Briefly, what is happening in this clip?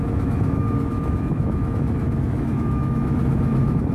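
Wirtgen W 210 cold milling machine's diesel engine running steadily at an even speed.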